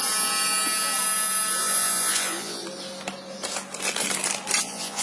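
Mini rotary grinder's small electric motor switched on, running at speed with a high whine for about two seconds, then switched off and spinning down with a falling pitch. A few light clicks follow.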